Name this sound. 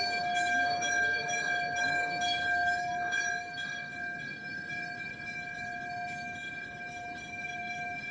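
bell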